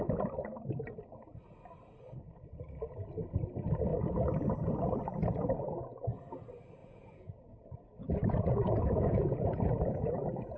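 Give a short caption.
A scuba diver's exhaled bubbles streaming from the regulator, heard underwater.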